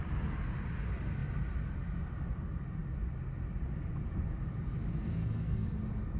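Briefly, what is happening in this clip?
A 2014 Nissan Micra with automatic transmission driving.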